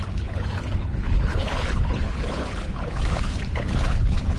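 Bare feet splashing through ankle-deep water, an irregular patter of small splashes that grows busier partway through, over a steady wind rumble on the microphone.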